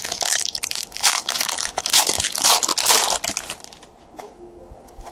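Clear plastic packaging crinkling and crackling as it is handled, in a run of sharp bursts for about four seconds. After that only faint handling ticks remain.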